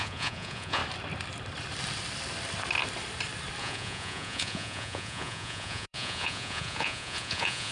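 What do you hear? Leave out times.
Salt-crusted whole fish sizzling on a grill, a steady hiss with frequent sharp crackles and pops.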